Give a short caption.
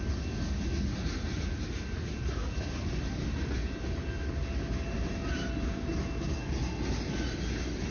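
Freight train cars rolling past close by: a steady rumble of steel wheels on rail with clickety-clack over the rail joints.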